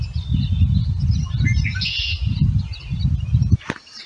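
Birds chirping and twittering over a low, uneven rumble, which cuts off abruptly near the end, followed by a single sharp click.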